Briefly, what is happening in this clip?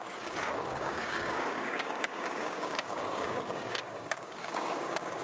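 Skateboard wheels rolling along asphalt as the rider cruises and pushes: a steady gritty rumble with scattered sharp clicks.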